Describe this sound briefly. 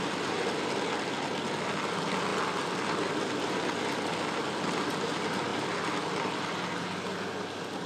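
Model freight train of boxcars and coal-loaded open wagons rolling along the track, the wheels running on the rails.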